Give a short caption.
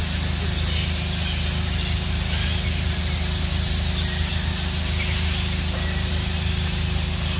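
Steady low hum with faint, steady high-pitched whines above it.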